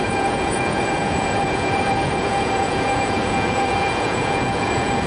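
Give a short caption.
A train running through the station at close range.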